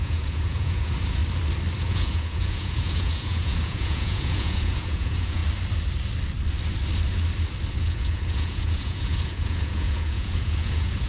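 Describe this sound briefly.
Ducati Multistrada motorcycle accelerating on the road, its engine note rising in short steps through the gears.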